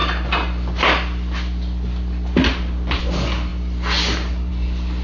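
Hand tools being picked up and handled: a series of short clanks and knocks, the loudest about a second in, over a faint steady hum.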